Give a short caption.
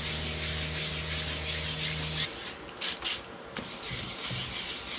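Fine wet sandpaper (2000 grit) rubbing steadily over a plastic headlight lens as the oxidised surface is wet-sanded.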